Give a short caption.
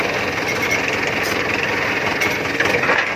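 Diesel engine of a mobile concrete hollow block making machine running steadily.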